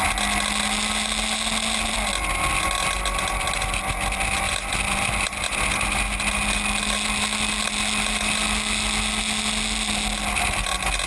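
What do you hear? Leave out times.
In-car sound of a Caterham 7 race car at speed: its engine runs hard at high revs, holding a fairly steady note over constant wind and road rush.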